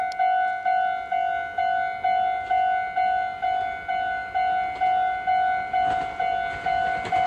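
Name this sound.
level crossing bell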